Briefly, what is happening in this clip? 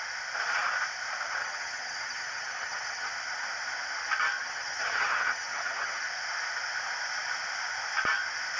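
Hornby HM7000 sound decoder playing the W1 steam locomotive sound file through the small kit-supplied speaker.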